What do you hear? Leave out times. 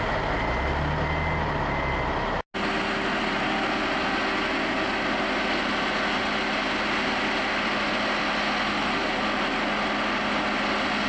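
Heavy diesel engine of a John Deere cable skidder running close by.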